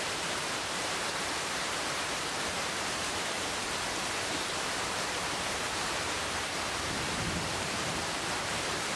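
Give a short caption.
Steady rain falling on forest trees and leaves: an even, unbroken hiss.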